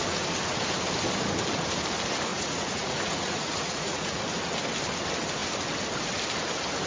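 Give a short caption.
A steady, even rain-like hiss with scattered faint ticks, unchanging throughout.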